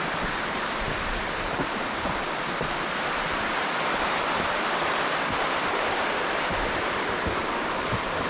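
Steady rush of a creek flowing beside the trail, with faint footsteps on the dirt path ticking about once a second.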